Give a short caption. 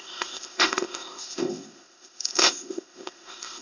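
Many sharp clicks and knocks at irregular intervals as 18650 lithium-ion cells are handled and pressed into a homemade battery holder against its metal contact strips.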